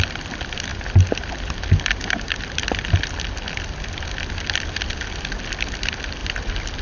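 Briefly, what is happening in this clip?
Underwater ambience heard below the surface of a reef.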